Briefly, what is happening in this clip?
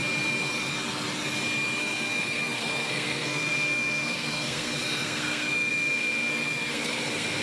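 Dreame Bot L10 Pro robot vacuum's suction fan whining steadily.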